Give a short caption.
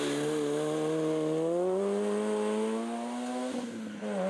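Peugeot 106 hill-climb car's four-cylinder engine at racing revs, growing louder as it approaches.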